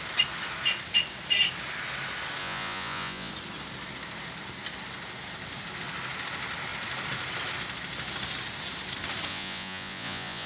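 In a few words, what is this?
wind noise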